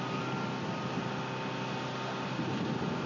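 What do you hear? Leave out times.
Heavy diesel engine idling steadily, a constant hum with several fixed tones over a haze of noise. Some irregular low rumbling comes in late.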